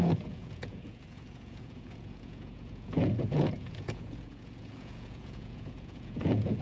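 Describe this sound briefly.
Rain pattering steadily on a car's windshield and roof, heard from inside the cabin.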